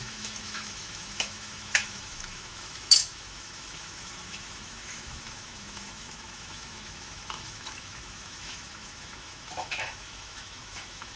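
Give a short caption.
Thick spinach purée gravy simmering and sizzling in a pan over a low flame, a steady hiss with occasional sharp pops.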